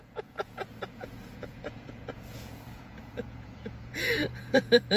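A woman laughing: a run of short, evenly paced laugh pulses that trails off, then a gasping breath about four seconds in and another burst of laughter near the end.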